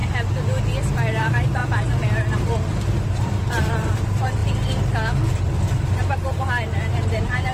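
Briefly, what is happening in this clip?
A woman talking over the steady low drone of a motor vehicle's engine, heard from inside the moving vehicle.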